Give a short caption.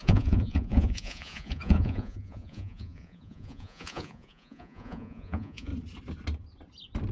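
Metal latch on a wooden shed door clicking and rattling as it is worked open.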